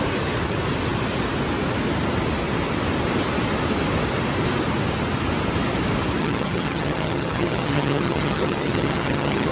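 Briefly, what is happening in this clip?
Level 6 whitewater rapids of the Niagara River rushing: a loud, steady, unbroken wash of water noise.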